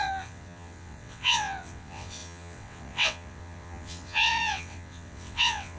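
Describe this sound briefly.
A long-haired tabby-and-white cat meowing over and over: about fourteen short meows, most falling in pitch.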